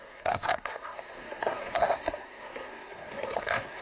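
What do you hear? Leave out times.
Mountain bike forcing its way through dense bamboo and grass: leaves and stems swish and scrape against the handlebars, frame and camera, with several sharp knocks and rattles from the bike along the way.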